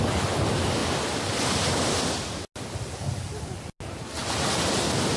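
Small waves breaking and washing up a sandy beach, the surf swelling twice, with wind on the microphone. The sound cuts out for a split second twice.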